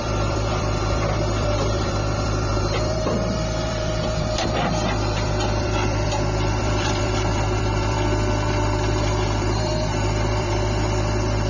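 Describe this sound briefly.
JCB 3DX backhoe loader's diesel engine running steadily as the backhoe digs soil and dumps it into a tipper truck.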